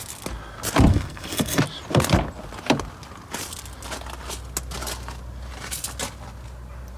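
An Audi S6 rear door being opened: a loud clunk of the latch about half a second in, followed by a few lighter knocks and thumps.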